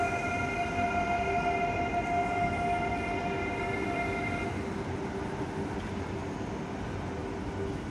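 Electric train's steady whine of several high tones over a low rumble; the high tones cut off about four and a half seconds in, leaving a lower hum and the rumble.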